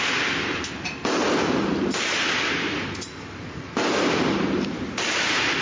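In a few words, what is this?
gunshot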